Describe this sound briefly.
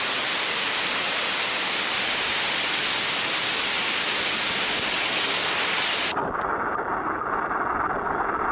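Waterfall rushing: a loud, steady hiss of falling water.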